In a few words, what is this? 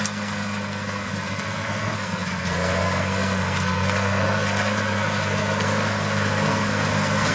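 tractor engine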